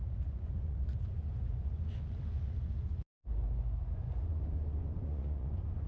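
Sportfishing boat's engines running steadily under way, a low drone mixed with wind on the microphone and the rush of the wake. The sound cuts out for a split second a little past the middle.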